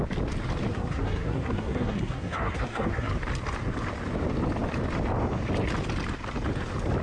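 Wind buffeting an action camera's microphone as a mountain bike rides fast down a dirt trail, with the rumble of knobby tyres on dirt and frequent rattles and knocks from the bike over roots and rocks.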